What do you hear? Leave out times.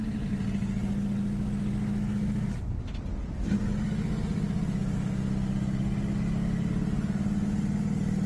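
Truck engine with a Holley Sniper throttle-body fuel injection accelerating on the road under load. Its note shifts in pitch several times, over a loud whooshing, supercharger-like air noise from the intake, which the owner puts down to the throttle body sitting too close to the intake runners.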